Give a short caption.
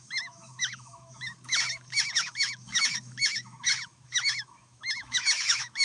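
Black-hooded oriole nestlings begging in the nest, a rapid string of short, squeaky calls.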